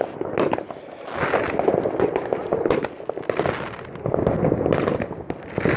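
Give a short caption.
Aerial fireworks bursting overhead.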